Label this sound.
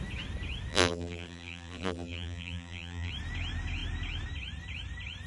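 bulldozer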